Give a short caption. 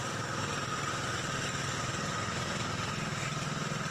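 A steady mechanical drone like a running engine, with a constant high whine over a low hum and no change in pace.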